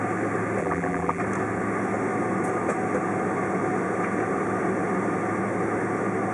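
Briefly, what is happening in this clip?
Cabin noise inside a Boeing 767-400ER taxiing with its turbofan engines running, a steady hum with several held tones over it.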